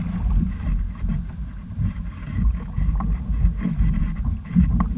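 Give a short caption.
Wind buffeting the microphone on an outrigger sailing kayak under way, with water splashing and rushing against the hulls in choppy sea.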